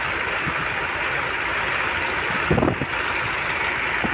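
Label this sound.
thresher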